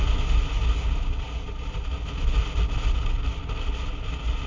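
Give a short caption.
Wind rushing over the microphone while riding a motorbike, a steady low rumble with the bike's engine running underneath, louder in stretches.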